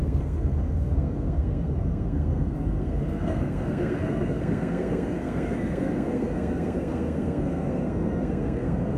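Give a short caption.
Alstom R160A subway car running on the track, heard from inside the car: a steady low rumble of wheels and running gear that slowly gets quieter.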